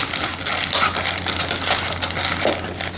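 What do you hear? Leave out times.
Plastic packaging crinkling and cardboard box parts rustling as items are handled inside a cardboard product box, with scattered small clicks and taps.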